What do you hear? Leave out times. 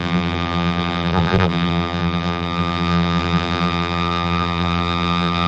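Bus engine running.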